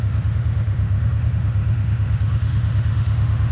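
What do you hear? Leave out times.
A 2020 Yamaha VMAX's 1,679 cc V4 engine idling with a low, steady note, sounding healthy.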